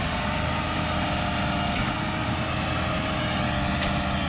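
Diesel engine of a Kobelco SK120 Mark IV hydraulic excavator running steadily while it digs, with a couple of faint clicks.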